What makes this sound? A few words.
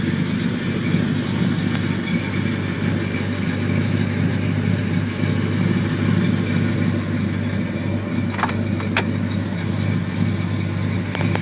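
truck engine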